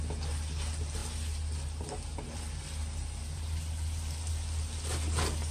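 Chicken wings, potato and bell pepper sizzling in a nonstick wok, with a wooden spatula stirring and scraping through them a few times, over a steady low hum.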